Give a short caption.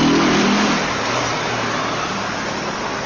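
Motor vehicles driving past close by on a cobblestone street, engine hum and tyre noise.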